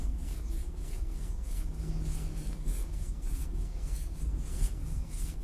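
Brush strokes through a dog's coat: an even, scratchy rubbing at about three strokes a second.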